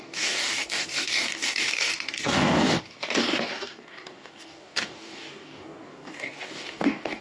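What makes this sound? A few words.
spray can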